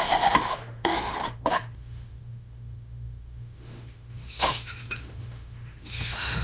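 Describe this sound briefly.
Close-miked slurping and chewing of saucy instant noodles, with chopsticks and a metal spoon clinking against the bowl and tray.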